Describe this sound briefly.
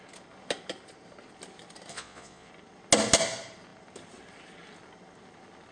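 Metal can of Rotel tomatoes being tipped and shaken out into a stainless steel pot: a few light clicks and taps.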